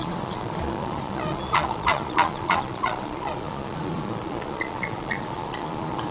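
Wild turkey tom gobbling: one fast rattling gobble of five or six notes, each dropping in pitch, about one and a half seconds in.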